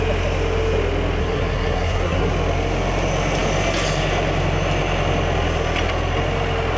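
Diesel engine of a Caterpillar tracked excavator running steadily under load while it digs and swings its bucket over a dump truck, with a brief rattle about three and a half seconds in.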